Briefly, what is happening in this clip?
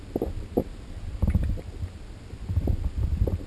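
Muffled, irregular low rumbles and thumps of water moving around a GoPro HD Hero2 in its sealed underwater housing, with a few sharper knocks.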